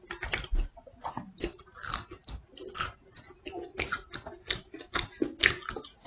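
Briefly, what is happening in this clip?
Close-up chewing of crisp pizza crust: irregular crunches and wet mouth clicks.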